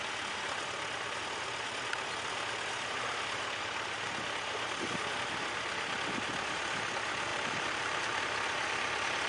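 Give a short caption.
Massey Ferguson 165 tractor's engine working steadily under load, pulling a three-furrow plough through the soil.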